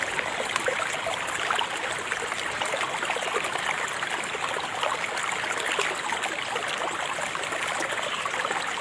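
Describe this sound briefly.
River water flowing steadily, a continuous babbling rush thick with small splashes.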